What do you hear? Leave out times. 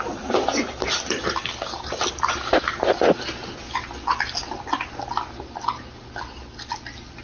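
American Bulldog and English Bulldog puppy chewing leafy greens: quiet, irregular crunching and mouth smacks.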